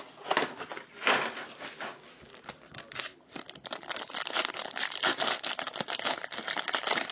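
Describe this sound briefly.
Foil trading-card pack wrapper crinkling as it is handled and torn open.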